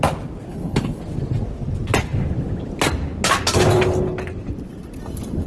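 Axe splitting firewood on a chopping block: about five sharp cracks of the blade striking and splitting the logs, a second or less apart towards the middle, followed by a short clatter of split pieces of wood about three and a half seconds in.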